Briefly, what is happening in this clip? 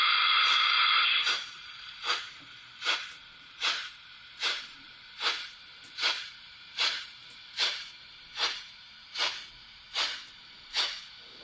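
Sound decoder of a Märklin 37015 H0 model of the Bavarian S 2/6 steam locomotive.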